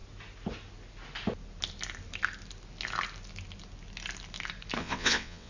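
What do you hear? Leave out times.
Hands working potting soil and a plant while repotting.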